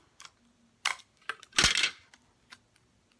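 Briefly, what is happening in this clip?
Paper crafting materials handled close to the microphone: a quick run of light clicks and taps.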